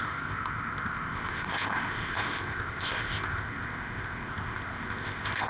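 Pages of a glossy photo book being turned by hand, two short crisp paper flips, one about two seconds in and one near the end. A faint steady hum runs underneath.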